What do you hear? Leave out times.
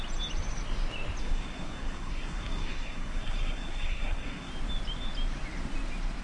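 Steady outdoor background noise with a low rumble, and scattered faint bird chirps throughout.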